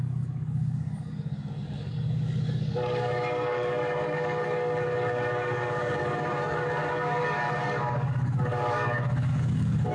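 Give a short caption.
Approaching diesel locomotive.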